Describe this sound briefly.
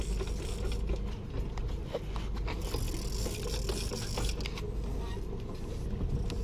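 Big-game conventional fishing reels being cranked under load, clicking repeatedly, over a steady low rumble from the boat.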